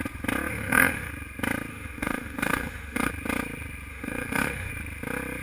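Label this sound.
motorcycle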